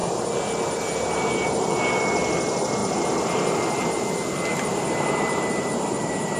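Aircraft engine droning steadily, with a faint high whine that slowly falls in pitch.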